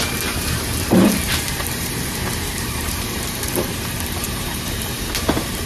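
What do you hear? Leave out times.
Aloo paratha frying in ghee on a hot tawa, a steady sizzle.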